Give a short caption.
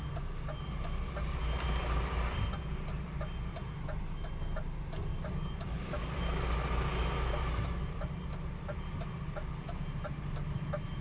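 A truck's reversing alarm beeps steadily over its diesel engine running at low speed.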